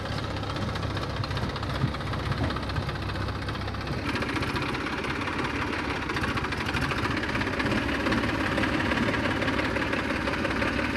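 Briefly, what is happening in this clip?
Diesel engines of a JCB 3DX backhoe loader and a New Holland tractor running steadily, with a few brief knocks.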